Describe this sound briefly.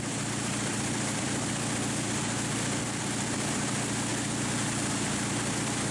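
Tow boat's engine running steadily at towing speed, a constant hum, over a hiss of wind and rushing water.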